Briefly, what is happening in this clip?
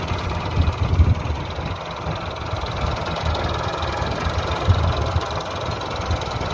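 Massey Ferguson 385's four-cylinder diesel engine running steadily under load, in first gear, as the tractor drags a suhaga (planker) across ploughed soil.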